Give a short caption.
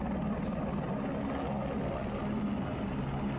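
Light helicopter's turbine and main rotor running on the ground at idle, loud and steady.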